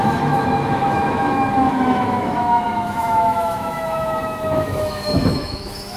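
Kyoto Municipal Subway Tozai Line 50 series train heard from inside the car as it brakes to a stop. The electric motor whine falls steadily in pitch and cuts out about five seconds in as the train halts, with a faint high squeal near the end.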